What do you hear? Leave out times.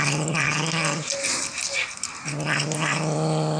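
Cat growling.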